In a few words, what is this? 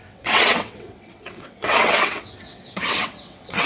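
broom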